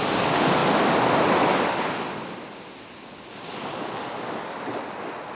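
Sea waves washing in: a rush of surf that swells for about two seconds, ebbs, and then rises again.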